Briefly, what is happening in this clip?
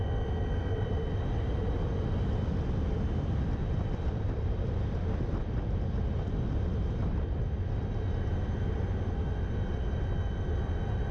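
Alouette III helicopter running steadily: a constant low drone from the rotor and engine, with several steady high whining tones from the turbine over it.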